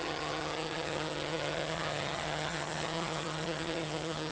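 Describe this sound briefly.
SwellPro SplashDrone 4 quadcopter's propellers and motors humming steadily as it comes down to land.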